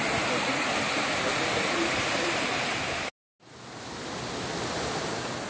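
Steady rush of a waterfall pouring into a rock pool. The sound cuts out abruptly about three and a half seconds in, then the rushing water fades back in.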